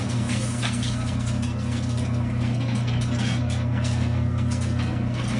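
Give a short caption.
Electric garage door opener motor running steadily as the sectional garage door rolls up, with clicking and rattling from the door's rollers and track.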